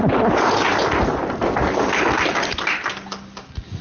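Handheld microphone rubbing and knocking against quilted coats during a hug: a run of rustling, taps and thumps that dies down after about three seconds.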